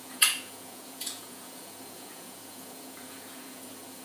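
A sharp click about half a second in and a fainter one just under a second later, over a steady low hum of room tone.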